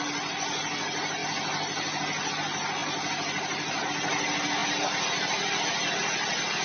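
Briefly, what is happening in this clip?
Sawmill band saw running steadily while ripping red meranti timber into boards: a continuous machine hum with the hiss of the blade in the wood.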